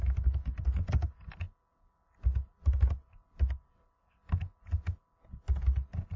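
Typing on a computer keyboard: four quick bursts of keystrokes with short pauses between them.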